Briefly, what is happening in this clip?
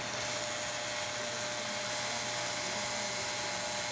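Lionel O-gauge model train running along three-rail track: a steady rolling rumble.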